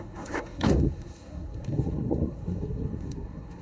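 The SUV's rear liftgate being shut by hand: one sharp thud with a short ringing tail about a second in. Then irregular low scuffs and knocks of footsteps and handling noise.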